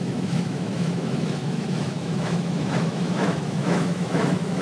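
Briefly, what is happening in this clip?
Automatic car-wash brushes spinning against the car while water sprays over the body and glass, heard from inside the car: a dense rushing wash with a rapid, rhythmic slapping of the brush strips.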